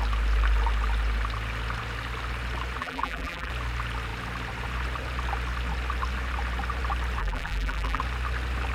Weißwasser, Germany - Water pump 8
Water needs to be constantly pumped from the ground around the mine area to prevent flooding. Along this road there is a pump every 100 meters or so.